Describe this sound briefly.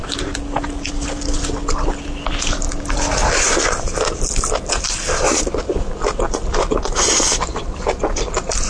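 Close-miked eating: crunchy bites into a fresh lettuce wrap and wet chewing, with many small irregular crunches and mouth smacks.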